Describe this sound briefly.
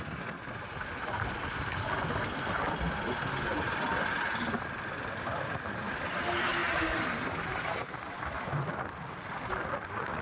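Motorcycle riding along at speed: the engine running steadily under a constant rush of wind over the microphone.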